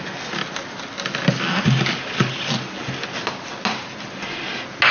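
Handling noise as a speaker's replacement amplifier plate and its wiring are fitted back into the cabinet: scattered light clicks, taps and dull knocks, with one sharp click near the end.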